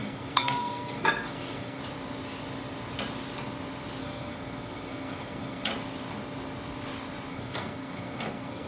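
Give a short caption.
Scattered light clicks and taps of a spatula on a nonstick griddle pan as a paratha is pressed and turned, over a steady kitchen hum.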